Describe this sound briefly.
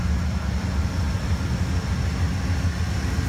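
Amtrak GE Genesis diesel locomotive rumbling as it passes with its train.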